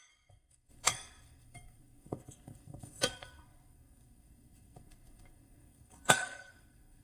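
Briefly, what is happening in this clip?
Stainless steel mixing bowl clinking and ringing as a hand scoops potting mix out of it: four sharp clinks.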